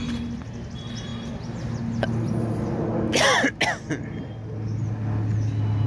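A child's short, loud vocal sound about three seconds in, over a steady low hum.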